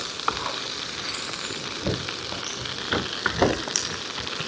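Fried potatoes with onions and bacon sizzling in a frying pan, a steady hiss, with a few short knocks against the pan scattered through it.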